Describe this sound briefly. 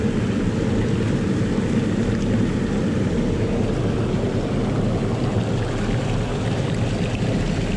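Steady, loud rush of water surging and washing over shoreline rocks.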